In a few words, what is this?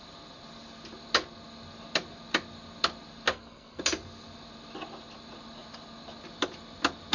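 switch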